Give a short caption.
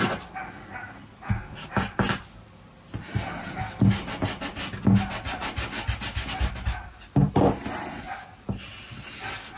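Pencil sketching on paper: bursts of short scratchy strokes as the lead drags across the sheet.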